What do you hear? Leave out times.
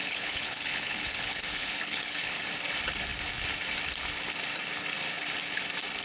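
Outdoor evening ambience.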